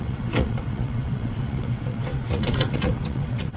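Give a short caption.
Scattered metallic clicks and clinks of a socket wrench working on the hose clamps of a turbocharger's intake pipes.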